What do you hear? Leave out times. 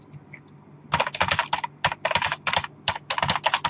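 Typing on a computer keyboard.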